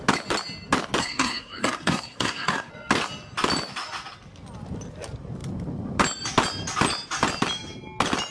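Rapid string of shots from a Smith & Wesson Model 627 V-Comp revolver, a few per second, each with the clang of steel targets ringing after the hits. The shots stop for about two seconds midway, then carry on just as fast to the end.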